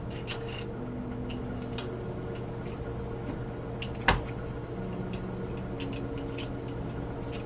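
Scattered small clicks and taps of plastic and metal parts being handled as a 3D-printed extruder arm, spring and screw are fitted to a 3D printer's extruder, with one sharper knock about halfway through. A steady low hum runs underneath.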